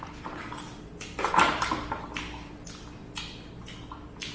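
A person eating close to the microphone: a run of short crunchy, rustling noises, the loudest cluster about one and a half to two seconds in, over a faint steady hum.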